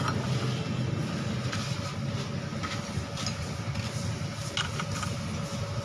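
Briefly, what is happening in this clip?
Honda Beat FI scooter engine running with the CVT cover off.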